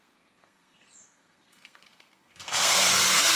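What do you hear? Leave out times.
Cordless drill boring guide holes through 12 mm plywood floor panels.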